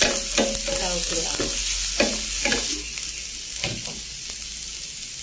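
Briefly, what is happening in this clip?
Sliced red onion and ginger sizzling in hot oil in a nonstick frying pan, stirred with a wooden spatula that scrapes and knocks against the pan.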